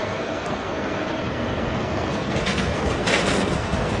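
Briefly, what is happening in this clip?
Boeing 777-300ER under pushback: a steady jet whine and rush.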